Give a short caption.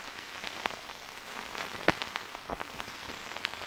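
Surface noise from an old film's soundtrack with no program sound on it: an even, faint hiss with fine crackle and a few sharp pops.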